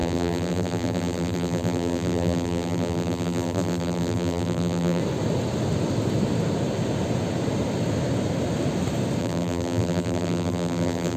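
Water pouring in a wide curtain over a masonry dam weir and churning in the river below: a steady, deep rush of falling water.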